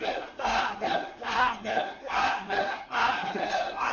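A man's voice shouting "Amen" over and over in fervent prayer, a loud rhythmic chant of about two calls a second.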